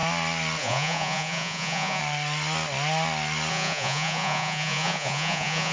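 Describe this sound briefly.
Ogawa OG6818 chainsaw cutting a tree trunk at high revs, the engine pitch dipping and recovering over and over as the chain loads in the wood.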